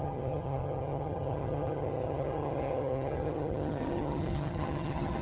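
A locomotive air horn blows one long chord over the deep rumble of the train, dropping slightly in pitch before it stops about four seconds in. The horn gives way to the rattling clatter of wheels running over the track.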